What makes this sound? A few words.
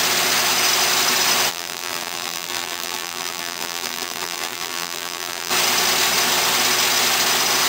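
lathe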